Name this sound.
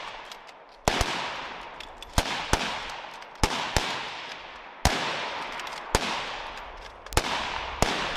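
rifle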